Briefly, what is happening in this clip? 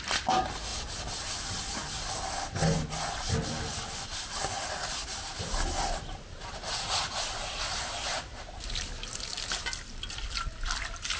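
Metal cooking pots being washed by hand: rubbing and scrubbing, scattered sharp clinks of metal cookware.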